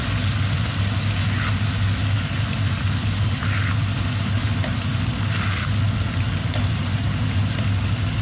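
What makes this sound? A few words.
frying steak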